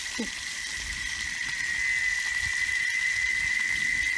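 A steady high-pitched insect drone that grows louder about two seconds in, over the hiss of fish frying in a pan over a wood fire.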